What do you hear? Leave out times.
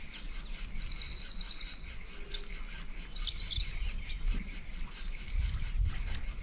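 Birds chirping and insects calling, in many short high chirps over steady high buzzing.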